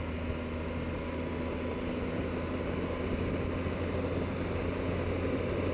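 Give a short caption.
Triumph Explorer motorcycle's three-cylinder engine running on the move, under steady wind and road noise.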